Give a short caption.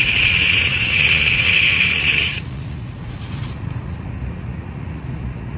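Cordless drill driving a chainsaw attachment, cutting a fallen tree branch.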